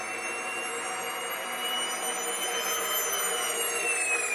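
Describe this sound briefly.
Nissan Leaf electric drive motor and gearbox spinning up toward about 8,000 RPM: a high whine climbs steadily in pitch.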